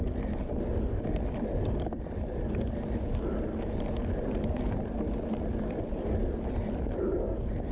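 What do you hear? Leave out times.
Wind buffeting the bike-mounted camera's microphone over the rumble of mountain-bike tyres rolling on a dirt track: a steady, loud, low noise with no pauses.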